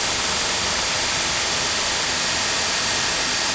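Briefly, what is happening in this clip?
A pure 11,196 Hz sine-wave test tone: one steady, very high-pitched whine that holds unchanged at a constant level, used for testing speakers or shaking water and dust out of them.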